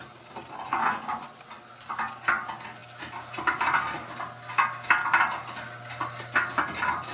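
Montgomery Ward cement mixer running empty, turned by a new half-horsepower Marathon electric motor, on its first test after the motor swap. A steady motor hum runs under irregular metallic clanking and rattling from the spinning steel drum and its drive.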